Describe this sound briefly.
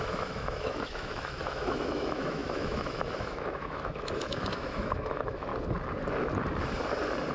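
Wind rushing over the camera microphone while a Trek Farley 9.6 fatbike rolls along a dirt singletrack, its wide tyres giving a steady rolling rumble, with a few short clicks and knocks from bumps in the trail.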